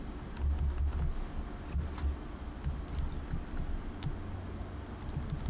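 Computer keyboard typing: scattered, irregular keystrokes, fairly faint, as a line of code is deleted and retyped.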